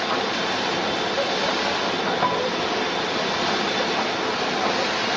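Steady rushing of water gushing out of a burst water main under pressure, an even noise with no breaks. The main gave way during a pressure test.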